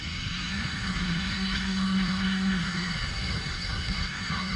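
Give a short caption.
Electric sanders running against a boat's underwater hull.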